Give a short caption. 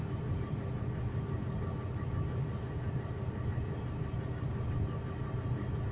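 Large diesel haul truck engine idling steadily, heard from inside the cab, a constant low rumble with a steady hum.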